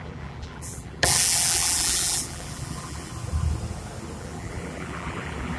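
Truck air brakes letting out a loud hiss of compressed air for about a second, just after a brief fainter hiss. Faint traffic noise follows, growing near the end as another truck approaches.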